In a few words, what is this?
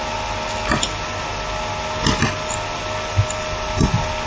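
computer mouse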